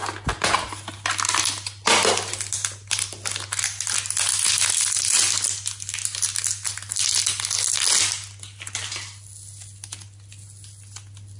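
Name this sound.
plastic wrapper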